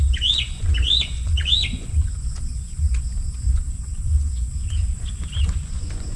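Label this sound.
bird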